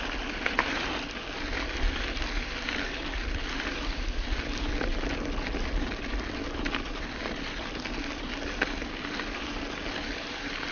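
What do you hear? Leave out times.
Mountain bike rolling over dry, stony singletrack: steady tyre noise on gravel with many small rattles and clicks from the bike, over a continuous low wind rumble on the microphone.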